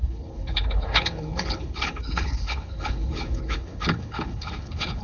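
Irregular metal clicks and scraping from hands working at the front brake caliper bracket and its new pads, starting about a second in and coming a few times a second.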